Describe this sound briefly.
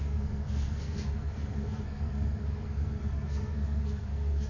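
Steady low mechanical hum and rumble, with a few faint clicks and knocks.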